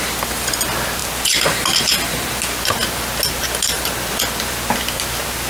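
Brass flare fittings and copper tubing handled and screwed together by hand: faint, irregular small metallic clicks and ticks, about a dozen, starting about one and a half seconds in.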